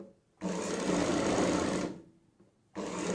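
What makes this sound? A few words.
sewing machine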